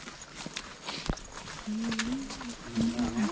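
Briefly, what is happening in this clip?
Footsteps on a dry dirt and leaf-litter forest trail.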